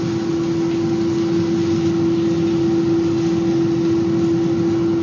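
Khind multi air fryer running: its fan blowing air through the cooking chamber with a steady hum.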